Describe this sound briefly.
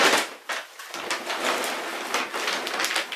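A large bag of dry dog food being picked up and handled.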